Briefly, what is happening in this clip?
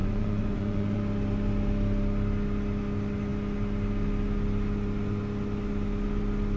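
Combine harvester running steadily, heard from inside its cab while it unloads soybeans through its auger: an even drone at a constant pitch with a low hum and several held tones.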